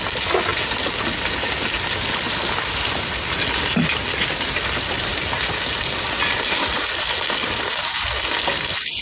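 Salmon frying in a pan over a Jetboil gas camping stove: a steady sizzling hiss. A single knock about four seconds in.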